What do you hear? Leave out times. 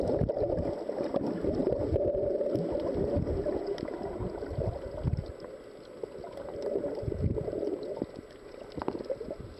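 Muffled underwater sound of water moving around the camera, with scattered crackling clicks.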